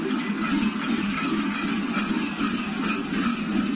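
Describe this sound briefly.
Large metal bells hung at the waists of several kukeri dancers clanging together as they dance: a loud, dense, unbroken jangle.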